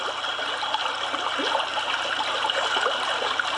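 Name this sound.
river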